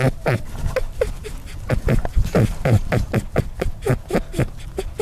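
Guinea pig squeaking: a rapid, unbroken run of short squeals, several a second, each dropping in pitch.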